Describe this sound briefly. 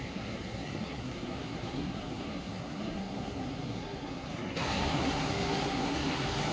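Fast floodwater rushing over rocks and a low wall, a steady noise of churning water.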